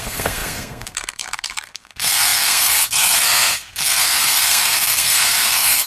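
Aerosol spray-paint can: the mixing ball rattles as the can is shaken, then three hisses of spray, the last about two seconds long, and more rattling near the end.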